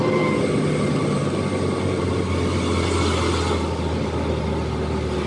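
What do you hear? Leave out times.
Twin-turbo diesel truck engine pulling on the road, heard from inside the cab.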